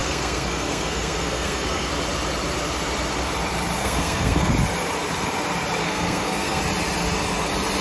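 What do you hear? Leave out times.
Steady low drone of idling bus diesel engines across the yard.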